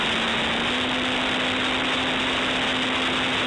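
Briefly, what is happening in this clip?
Parkzone T-28 Trojan RC plane's electric motor and propeller humming steadily under a loud rush of wind on the onboard camera's microphone. The pitch steps down and up slightly a few times with the throttle.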